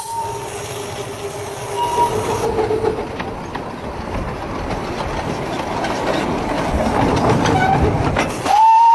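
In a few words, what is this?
steam whistle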